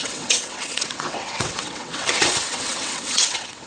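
Corn husks crinkling and tearing as a toddler's hands pull them off an ear of supersweet corn, with a few sharp crackles among the rustling.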